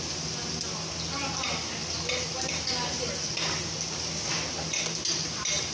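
A ladle stirring soup in a rice cooker's metal inner pot, with a scatter of light clinks and knocks against the pot, over a steady low hum.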